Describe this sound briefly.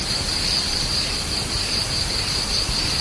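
Crickets trilling steadily in the background, over a low hiss of recording noise.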